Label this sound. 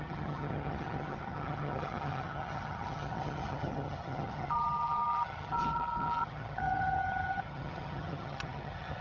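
DTMF tones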